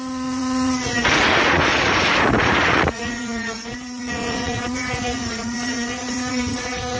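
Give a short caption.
A 12 V 775 DC motor grinder's abrasive disc cutting into a bundle of thin metal rods.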